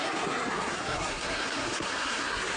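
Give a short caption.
Rushing stream water that sets in abruptly a moment in.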